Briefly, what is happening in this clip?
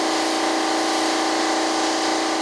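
Gravity-feed air spray gun hissing as it sprays primer.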